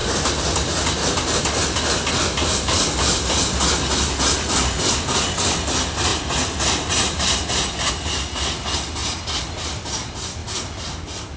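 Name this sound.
freight train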